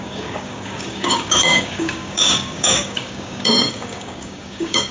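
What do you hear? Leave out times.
Metal spoon clinking and scraping against a ceramic plate while eating rice.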